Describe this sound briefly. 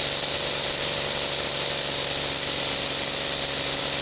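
Homemade elbow steam engine running on compressed air: a steady whirring hum over a loud hiss of air.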